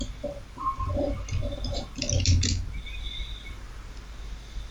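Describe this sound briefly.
Computer mouse clicking: scattered single clicks.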